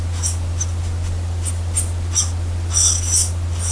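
Green Sharpie felt-tip marker writing on paper: a series of short, high-pitched squeaky strokes as symbols are written, with a slightly longer stroke about three seconds in. A steady low hum runs underneath.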